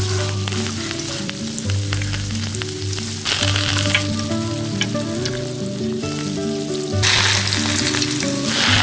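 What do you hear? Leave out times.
Diced potato, onion and tomato frying in hot oil in a miniature steel wok, a steady sizzle that swells louder a few times, with small clicks of a fork against the pan.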